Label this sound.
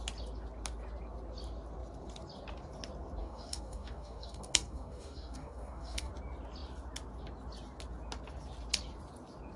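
green beans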